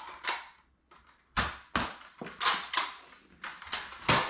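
Toy foam-dart blasters being fired, a string of sharp pops at irregular spacing.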